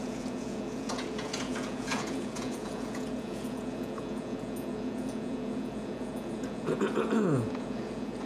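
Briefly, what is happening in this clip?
Eating sounds: a metal fork clicking and scraping against a plastic food container and chewing, over a steady hum in the room.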